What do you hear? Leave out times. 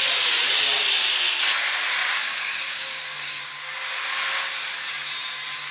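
Handheld electric power tool running steadily against stainless steel railing, a constant motor whine under a gritty rubbing hiss. The pitch sags briefly several times as the tool is pressed into the metal.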